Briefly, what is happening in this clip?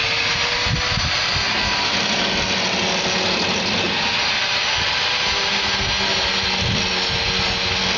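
Angle grinder grinding the steel bar of a gate, a loud, steady high hiss of disc on metal.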